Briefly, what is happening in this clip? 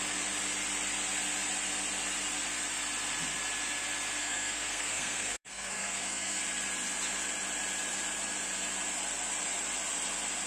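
Electric pump motor of a water purification plant running steadily, a constant whirring hum with a rushing hiss.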